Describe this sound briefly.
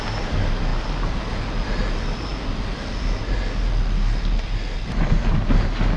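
Mountain bike rolling across a wire suspension bridge, with a steady rushing sound of wind on the microphone and the stream below.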